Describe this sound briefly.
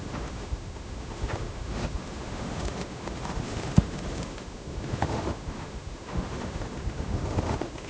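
Clothing rustling and handling noises as a crossbow is picked up and shouldered in a tree stand.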